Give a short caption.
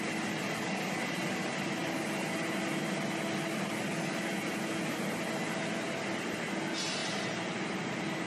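Polystyrene foam sheet extrusion line running.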